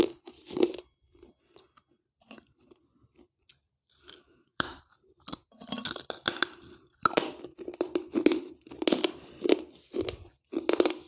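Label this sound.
chewing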